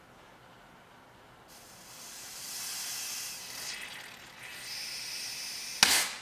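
Compressed air hissing from a blow gun pressed into an Audi A4 rear brake caliper to force the piston out of its bore, varying in strength, then a sudden loud blast of air about five and a half seconds in as the piston lets go against the wooden block, after which the sound cuts off.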